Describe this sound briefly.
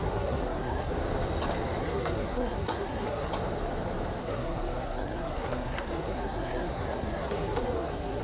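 Car engine and road noise heard inside the cabin while moving slowly in stop-and-go traffic: a steady low rumble.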